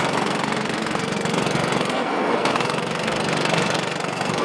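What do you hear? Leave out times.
Small go-kart engines running at speed around a track. The sound is loud and continuous, and the engine note shifts several times as the karts brake and accelerate.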